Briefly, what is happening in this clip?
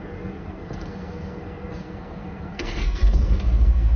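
Polaris Ranger XP 1000 UTV's twin-cylinder engine, heard from inside the cab, started with the key and idling low.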